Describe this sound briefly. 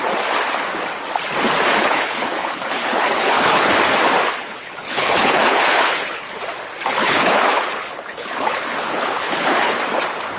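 Ocean surf.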